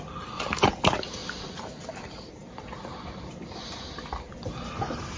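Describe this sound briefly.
Leftover prime rib being handled by hand in an aluminium foil pan.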